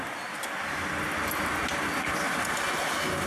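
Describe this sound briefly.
Steady road traffic noise with a low engine hum.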